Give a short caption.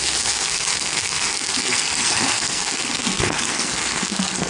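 Water sprayed onto burning mounds of matches.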